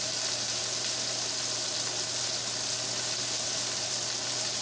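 Meat sizzling in a hot cast-iron skillet: a steady, even frying hiss.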